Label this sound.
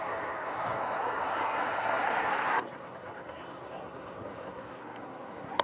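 boat engine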